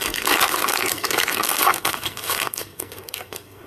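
Foil wrapper of a Pokémon TCG booster pack crinkling as it is torn open, the crackling stopping about two and a half seconds in, with a few light clicks after.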